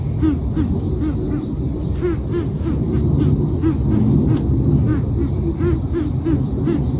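Greater coucals calling: a long, even run of deep hooting notes, about three a second, over a steady high hum.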